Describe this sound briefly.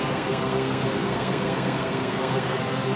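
C-130 Hercules turboprop engines running with eight-bladed propellers turning: a steady drone with a high whine. The sound changes abruptly a few times as the shot cuts from the aircraft taxiing at a distance to close up on the ramp.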